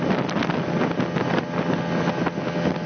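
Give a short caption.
Johnson 150 outboard motor pushing the boat at speed.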